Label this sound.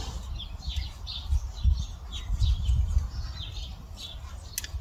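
bird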